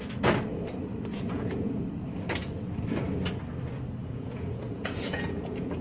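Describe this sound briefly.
Scattered knocks and crinkling rustles of brown paper weed barrier being handled and laid out, over a steady low hum.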